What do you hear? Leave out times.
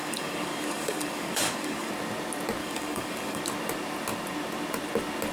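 A metal fork stirring and scraping a wet mentaiko-and-mayonnaise mixture in a small ceramic bowl, with light clinks of the fork against the bowl.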